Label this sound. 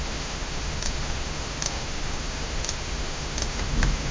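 computer mouse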